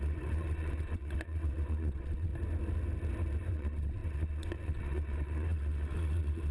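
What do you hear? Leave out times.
Loud, steady wind roar buffeting a stem-mounted action camera's microphone as a road bicycle descends at high speed, a deep low rumble with no letup.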